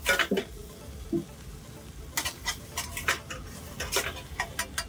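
Metal spatula scraping and knocking against a metal frying pan in irregular strokes as onions and coriander are stirred in hot oil, over a steady sizzle.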